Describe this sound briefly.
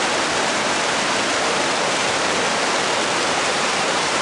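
Water rushing steadily over a wooden weir step, a loud, even whitewater sound with no let-up.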